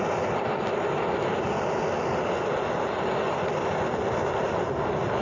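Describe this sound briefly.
Gas torch flame rushing steadily as it is played over a burning polymer Glock magazine. The noise holds even throughout, with a slowly shifting hiss in its upper part.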